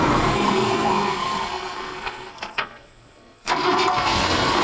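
Starter motor cranking the Ford 352 FE V8 in two bursts, with a short break about three seconds in. The engine does not fire, because the ignition key is switched off inside the car while the remote starter button works the starter.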